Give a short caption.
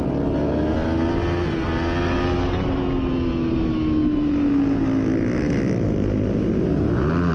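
ATV engine running under way, its pitch rising and falling again and again as the throttle is opened and eased off.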